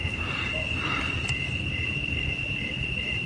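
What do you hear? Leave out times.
Crickets chirping, faint.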